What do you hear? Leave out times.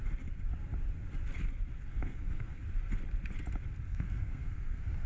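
Wind buffeting the microphone of a camera on a moving bicycle, a steady low rumble throughout.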